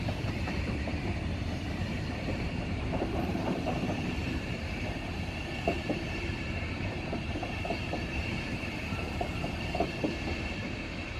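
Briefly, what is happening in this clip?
An electric locomotive-hauled train of Intercity coaches rolling past at low speed.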